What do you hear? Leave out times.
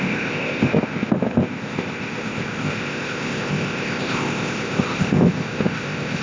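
De-watering pump equipment running steadily, a constant rushing noise, with scattered sharp knocks.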